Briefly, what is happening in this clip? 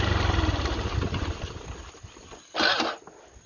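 Small motorcycle engine running as the bike rides along a rough dirt track, its note rising and falling with the throttle.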